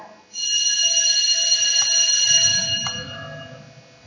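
High-pitched ringing made of several steady tones, like an alarm or bell, starting about half a second in and fading out after about three seconds, with a few faint clicks.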